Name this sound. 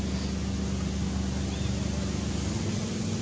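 mechanical hum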